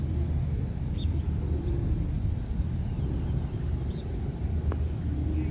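Open-grassland ambience: a steady low rumble, with faint, short bird chirps now and then.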